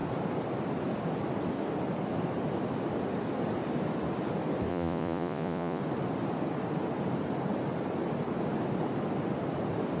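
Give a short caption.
A mountain river's water rushing in a steady, unbroken roar.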